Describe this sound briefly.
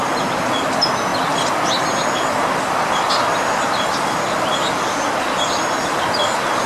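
Outdoor ambience.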